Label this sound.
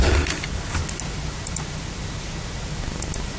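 clicks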